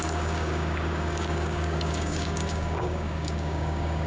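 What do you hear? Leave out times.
Compact excavator's diesel engine running steadily at an even pitch as its bucket dumps a load of dirt.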